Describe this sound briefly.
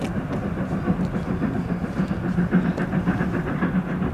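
A train passing on the tracks: a steady rumble of wheels on rails with a few faint clicks.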